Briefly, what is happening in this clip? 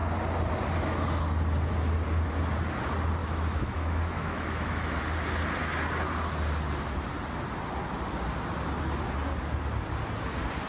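Steady city road traffic: cars and a bus passing on a multi-lane street.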